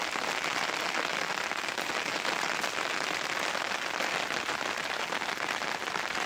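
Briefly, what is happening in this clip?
A steady, dense patter of many fine crackles and ticks with no pauses, a rain-like noise that keeps an even level throughout.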